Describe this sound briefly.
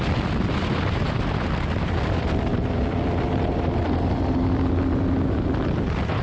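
Motorcycle engine running under load while riding fast, with heavy wind rush on the microphone.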